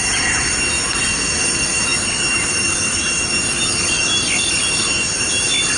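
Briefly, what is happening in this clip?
Steady high-pitched drone of insects, several tones at once.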